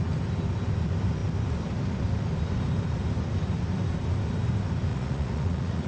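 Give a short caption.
Simulated Airbus A320 engine in reverse thrust, with runway rumble during the landing rollout, played through a full flight simulator's sound system. It is a loud, steady low rumble.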